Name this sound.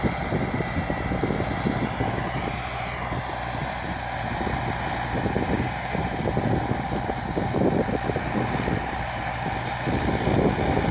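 tractor rotavator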